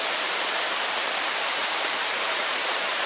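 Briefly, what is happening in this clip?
Underwater swimming-pool sound picked up by a submerged camera: a steady, even hiss of water with a faint steady hum.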